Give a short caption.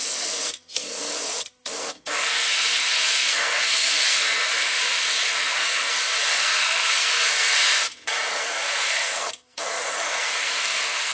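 Airbrush hissing in repeated sprays that start and stop abruptly.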